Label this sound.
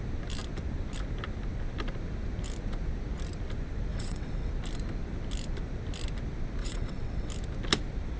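ratchet wrench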